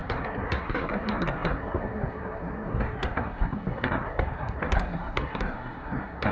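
Shelling landing across a town: an uneven, rapid string of explosions, several sharp cracks a second over a continuous low rumble.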